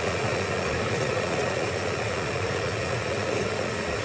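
Osterizer countertop blender running at a steady speed, blending a liquid lime dessert mixture.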